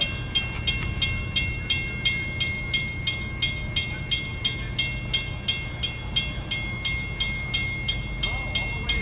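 Railroad grade-crossing warning bell ringing in an even rhythm of about three strikes a second, the signal that a train is approaching the crossing. A steady low rumble runs underneath.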